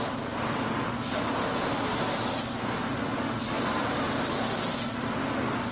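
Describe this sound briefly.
Hot water extraction carpet-cleaning wand pulling suction across carpet.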